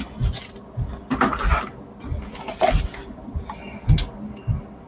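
Scattered soft clicks, taps and low knocks of things being handled on a tabletop, with a light rustle, a few sharper clicks about one and a half and three seconds in.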